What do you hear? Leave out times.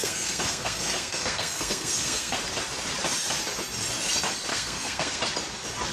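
Freight train wagons rolling past on the rails: a steady rumble and clatter of wheels over the rail joints.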